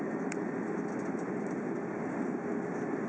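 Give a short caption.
Steady engine and airflow noise inside the cabin of an Airbus A330 airliner in flight during the climb-out. It is an even, unbroken rumble with no changes in level.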